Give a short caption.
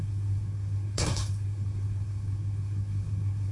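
Side cutters snipping through solid-core Cat6 copper conductors.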